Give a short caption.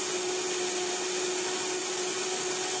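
Vitamix blender motor running on its variable-speed dial.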